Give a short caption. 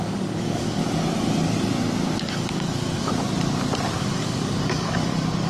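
Steady low hum of a motor-vehicle engine running.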